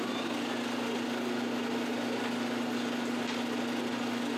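Steady machine hum with one constant low tone over a faint hiss, and a faint click about three and a half seconds in.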